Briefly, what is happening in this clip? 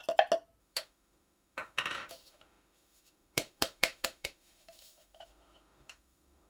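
Utensil tapping and scraping against bowls as ground pistachios are emptied from the small bowl of an immersion blender into a mixing bowl: scattered sharp taps and clinks.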